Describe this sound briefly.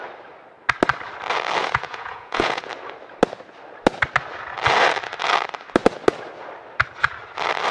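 Professional fireworks display.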